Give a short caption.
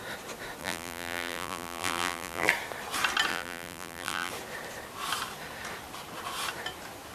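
Small engine turned over slowly by hand at its flywheel screen.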